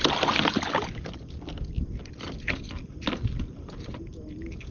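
A trout splashing and thrashing in the water at the side of a kayak for about a second while it is put on a stringer, followed by scattered faint clicks and knocks as it is handled.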